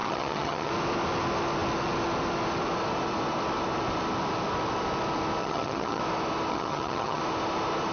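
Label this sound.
model airplane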